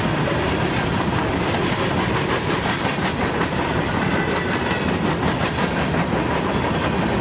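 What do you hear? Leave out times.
Coal hopper cars of a long freight train rolling past at close range.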